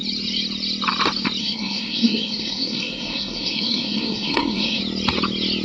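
Outdoor background of many birds chirping together over a steady low hum, broken by two sharp clicks about a second and a half apart near the end.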